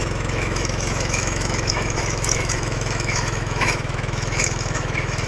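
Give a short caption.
Motorcycle engine running steadily as the bike is ridden.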